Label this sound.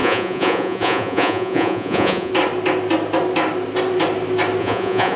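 hammer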